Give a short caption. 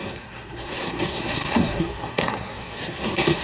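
Peanut pods being picked off the vines and dropped into an enamel pot: faint, scattered light clicks, about seven in all, over a soft rustle of the leafy vines.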